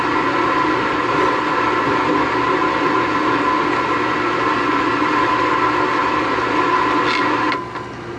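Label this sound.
speaker hum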